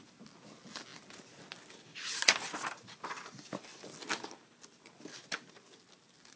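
Paper pages of a spiral-bound book being flipped, with a rustle about two seconds in and a few light taps and clicks around it.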